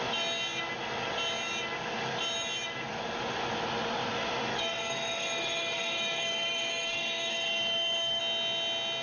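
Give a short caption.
CNC router cutting parts from a sheet board, with a steady whine of several tones over the hiss of its dust extraction.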